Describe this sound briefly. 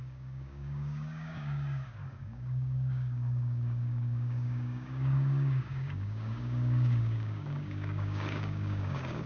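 Small hatchback car's engine running on a snow-covered road, its pitch repeatedly rising and dipping as it is revved, with tyre noise on the snow.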